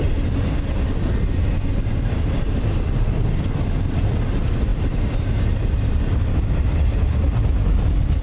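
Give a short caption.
Freight train of container-laden flatcars passing close by at speed: a steady rumble and rattle of steel wheels on the rails.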